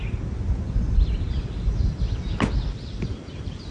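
One sharp click as a golf club strikes the ball on a short chip shot, about two and a half seconds in. Faint bird chirps under it.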